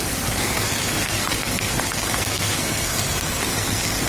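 Steady rain falling, with scattered drop ticks and one sharp click about three and a half seconds in, over a low steady hum.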